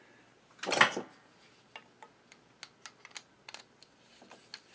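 Small steel hardware from a Singer 66 sewing machine's feed linkage clicking and tapping as a bolt is fitted through the bell crank linkage end with a screwdriver. There is a louder burst of handling noise about a second in, then a string of separate light metallic clicks.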